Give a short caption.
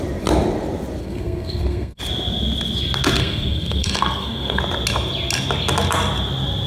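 A screwdriver and fingers click and tap irregularly against the metal screws and plastic body of a wall socket outlet, making light, sharp clicks.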